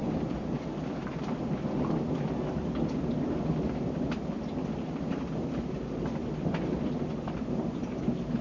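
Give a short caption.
Rain falling in a thunderstorm: a continuous low rumble with many small pattering hits on top, steady throughout.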